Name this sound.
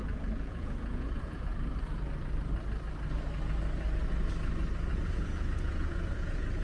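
traffic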